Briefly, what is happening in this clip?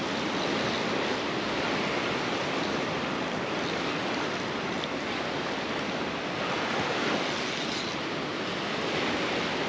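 Ocean surf washing steadily onto the beach, an even rushing noise with gentle swells in level.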